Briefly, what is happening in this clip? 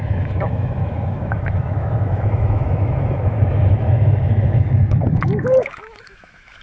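Pool water heard underwater through a GoPro camera's waterproof housing: a loud, muffled low rumble of churning water and bubbles.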